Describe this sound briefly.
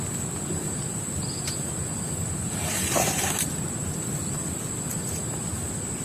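Steady high-pitched insect drone over low outdoor noise.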